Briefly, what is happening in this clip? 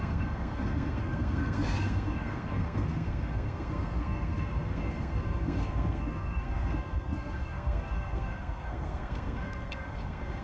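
Freight train tank cars rolling through a road grade crossing.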